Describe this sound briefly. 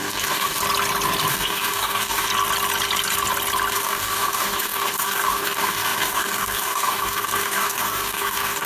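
A steady motor hum, most likely the brewing rig's mash pump, with a few sharp metallic clicks as a metal stirring tool knocks against the stainless keg mash tun.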